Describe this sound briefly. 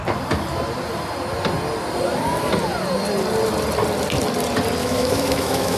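Still R20-16 electric forklift driving.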